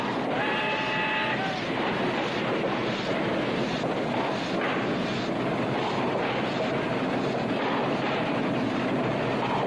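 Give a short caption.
Passenger train in motion: a steady rumble with the clatter of wheels on the rails.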